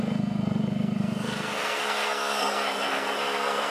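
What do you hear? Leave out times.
ATV engine running as it is driven along a dirt road, its pitch rising and falling several times with the throttle.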